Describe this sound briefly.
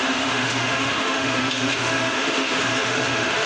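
Motor-driven aluminium meat grinder running steadily, its auger crunching hard mango candies into crumbs, over a constant motor hum.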